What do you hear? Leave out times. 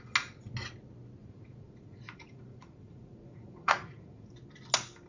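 A handful of scattered light clicks and taps from hands handling small parts: a thermal pad being fitted onto an NVMe M.2 SSD inside an aluminium drive dock.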